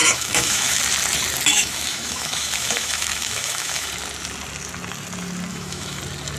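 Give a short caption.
Fenugreek leaves sizzling in a metal wok over a charcoal fire while a perforated metal slotted spoon stirs them, scraping and clicking against the pan in repeated bursts.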